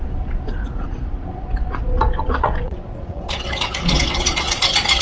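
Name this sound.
ice cubes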